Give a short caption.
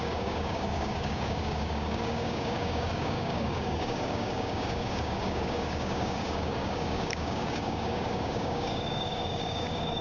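Scania L94UB Wright Solar bus heard from inside the saloon: its diesel engine and drivetrain running with a steady loud rumble as the bus drives.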